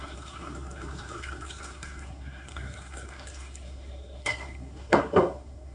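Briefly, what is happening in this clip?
Water being poured from a jug into an aluminium pressure cooker of browned chicken masala, with several sharp clinks of the jug and steel ladle against the pot.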